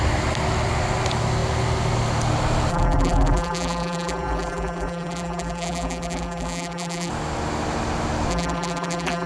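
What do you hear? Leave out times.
1983 General Electric Executive Weathertron heat pump's outdoor unit running in cooling mode: a steady hum of the condenser fan and compressor, a little bit noisy, with most of the noise seeming to come from the fan motor rather than the compressor.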